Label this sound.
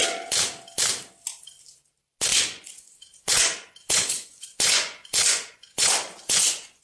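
BB gun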